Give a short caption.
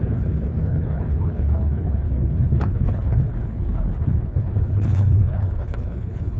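A vehicle's engine running at a steady note over low road rumble while driving.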